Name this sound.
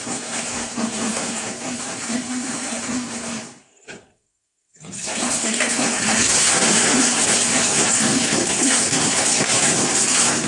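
water pouring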